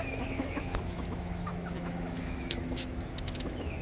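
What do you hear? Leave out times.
Hens clucking and making short calls while they feed.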